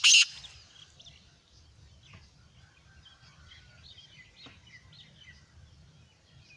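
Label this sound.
francolin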